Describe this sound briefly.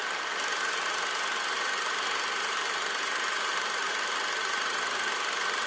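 A machine running steadily with a mechanical clatter and a constant high whine.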